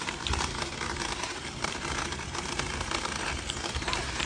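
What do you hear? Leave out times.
Steady low rumble of wind on the microphone mixed with bicycle tyres rolling along a park path while riding.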